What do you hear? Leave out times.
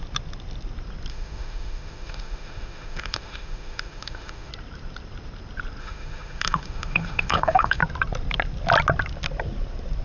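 Muffled water sloshing and gurgling around an action camera's waterproof housing underwater, with scattered sharp clicks and knocks.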